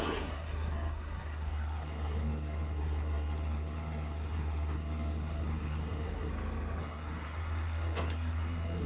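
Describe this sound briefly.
JCB tracked hydraulic excavator's diesel engine running steadily under load as it digs and swings.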